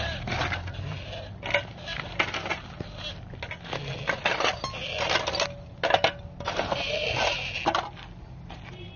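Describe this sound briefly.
A steel trowel scraping and clinking against broken cinder-block pieces and gravel.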